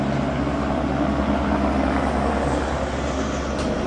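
Single-engine helicopter hovering as it lifts off, its rotor and turbine a steady low drone that breaks off near the end.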